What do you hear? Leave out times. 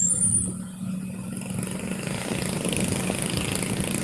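Steady engine hum of a moving road vehicle.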